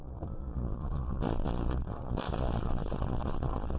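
Road and wind noise inside a car, picked up by its dashcam microphone at expressway speed, as a steady low rumble. Two brief harsher surges come about one and a half and two and a half seconds in, as the car swerves hard to the right.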